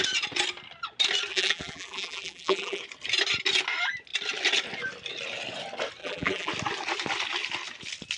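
Water gushing from the spout of a cast-iron hand pump and splashing onto a concrete slab as the handle is worked, surging unevenly, with occasional sharp knocks.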